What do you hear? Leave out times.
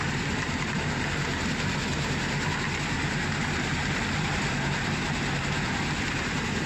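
Peanut and almond chopping machine running steadily, its reciprocating knife chopper and vibrating grading screen shaking chopped nut particles across a stainless-steel sieve.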